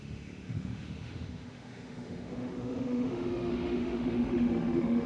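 A motor vehicle driving past, its engine hum growing louder from about one and a half seconds in and loudest shortly before the end.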